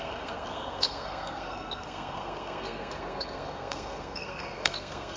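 Badminton rally in an indoor hall: sharp cracks of rackets striking the shuttlecock, the loudest about half a second in and again near the end, with short high squeaks of court shoes on the floor between them, over a murmur of voices in the hall.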